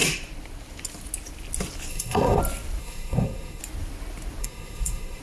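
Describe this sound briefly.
Scattered small clicks and taps of hand tools and parts on a Samsung Galaxy S6 Edge during a screen replacement.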